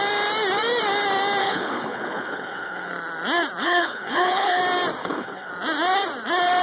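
Small two-stroke engine of a gas-powered RC monster truck, heard from a phone strapped to the truck. It runs at high revs, backs off about one and a half seconds in, then goes through a series of short rising throttle blips and brief bursts of revving.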